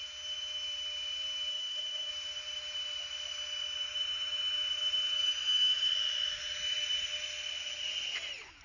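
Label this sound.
ducted fan drone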